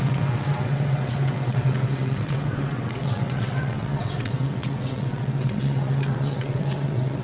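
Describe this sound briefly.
Small screwdriver working screws out of a laptop's plastic base: scattered light clicks and scrapes of the metal tip in the screw heads, over a steady low hum.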